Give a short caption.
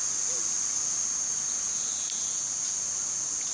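Summer insects in the trees buzzing in one steady, high-pitched drone.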